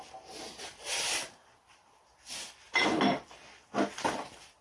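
Steel parts being handled on the bed of a shop press: a few short metal-on-metal scrapes and knocks, the loudest about three seconds in.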